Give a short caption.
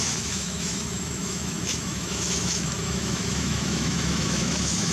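A passing motor vehicle.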